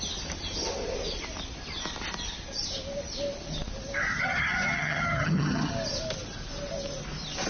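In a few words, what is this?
rooster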